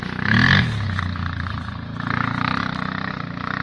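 ATV engine running steadily, with a brief louder burst about half a second in and the engine note swelling for about a second around two seconds in.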